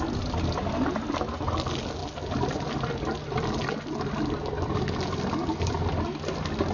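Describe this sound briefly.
The warmed-up inboard engine of a 1987 Ski Centurion ski boat idling steadily on the trailer, with water gushing and splashing from its exhaust outlets onto the concrete under the swim platform.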